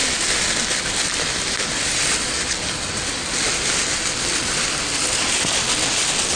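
Thin plastic bag crinkling and rustling as hands struggle to tear it open, with one sharp click about one and a half seconds in.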